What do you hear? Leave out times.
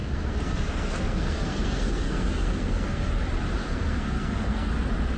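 Steady outdoor background noise.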